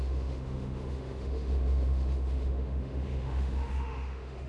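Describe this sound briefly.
A low, steady rumble with a constant hum beneath it, swelling and easing slightly but with no distinct event.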